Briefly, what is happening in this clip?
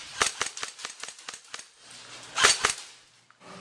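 Air-powered game guns firing in quick volleys of sharp cracks.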